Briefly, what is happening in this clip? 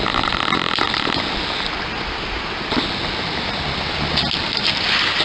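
Dry twigs and grass crunching and crackling as they are handled and piled onto a small smouldering kindling fire.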